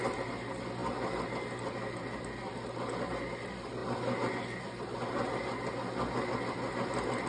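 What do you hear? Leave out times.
A metal lathe running under a steady motor hum while two offset parting tools plunge into the spinning bar stock, cutting off a bushing.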